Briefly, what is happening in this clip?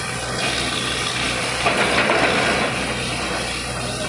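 Borewell drilling rig running: a steady engine drone under a continuous hiss of air and water.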